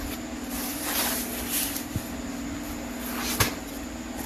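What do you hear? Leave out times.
Hands handling a zippered fabric-covered pencil case and its plastic mailer: soft rustles and two light knocks.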